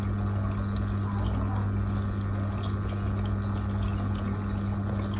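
Aquarium water trickling and dripping, with small scattered ticks over a steady low electrical hum from the tank's running equipment.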